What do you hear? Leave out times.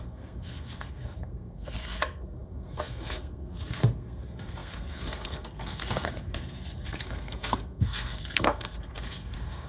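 Packing materials handled by hand: poly bubble mailers, paper and clear plastic sleeves rustling and crinkling, with tearing sounds and scattered small taps and clicks.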